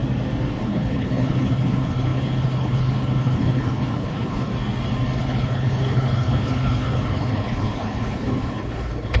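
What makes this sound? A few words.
freezer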